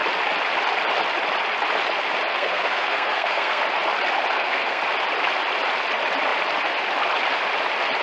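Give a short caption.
A brook babbling steadily: an even rush of running water with small splashes, without pauses.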